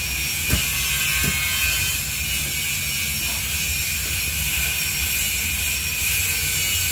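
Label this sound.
insects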